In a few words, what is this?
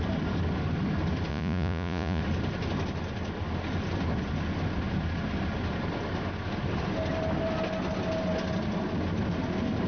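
locomotive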